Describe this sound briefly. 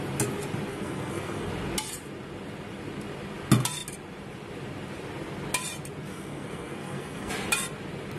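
A spoon clinking and scraping against steel bowls as thick curd chutney is spooned into a small steel serving bowl.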